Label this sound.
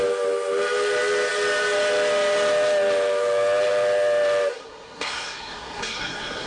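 steam whistle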